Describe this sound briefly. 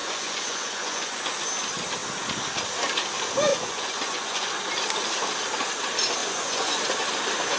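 Small steam locomotive and its carriages approaching, growing steadily louder, with a steam hiss.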